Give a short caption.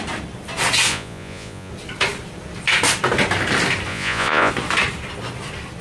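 Scattered rustles and knocks of hands working over an opened LED TV backlight, the white plastic reflector sheet shifting and being lifted off the LED strips.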